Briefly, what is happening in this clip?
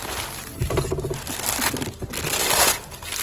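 Packaging crinkling and rustling in irregular bursts as hands handle it to get at the palette box, with a few light knocks.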